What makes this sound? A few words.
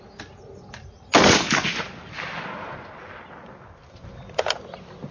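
rifle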